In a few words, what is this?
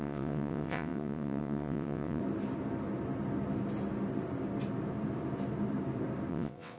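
machine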